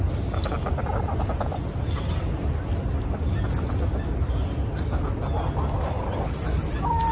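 Chickens clucking softly now and then while they forage, over a steady low rumble.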